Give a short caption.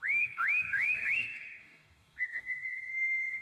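White-rumped shama (murai batu) singing while held in the hand, opening with a short low harsh sound.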